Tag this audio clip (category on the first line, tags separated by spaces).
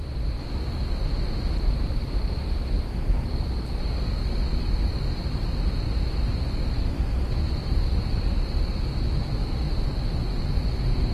Soundscapes > Nature
Crickets Field-recording Nature Night Peaceful Spring Wind